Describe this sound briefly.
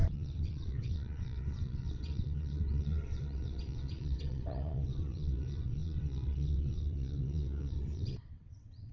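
Wind rumbling on the microphone under birds chirping.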